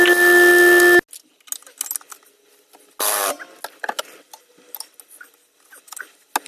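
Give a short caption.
Hydraulic shop press crushing the green metal housing of an old sewing machine: several short bursts of steady buzzing from the press, with sharp cracks and clinks of metal between them.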